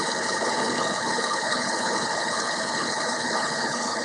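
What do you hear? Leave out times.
Thermomix TM6 blending at speed 4, its blade grinding roughly chopped roasted peanuts in peanut oil into smooth peanut butter. A steady, even-pitched motor hum that does not change throughout.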